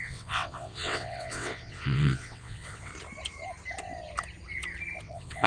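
Chickens clucking, with small birds chirping and scattered light clicks; one louder, low cluck comes about one and a half seconds in.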